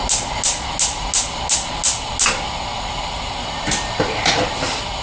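Gas hob's electric spark igniter clicking about three times a second as a burner is lit, stopping after roughly two and a half seconds; a couple of faint ticks follow later.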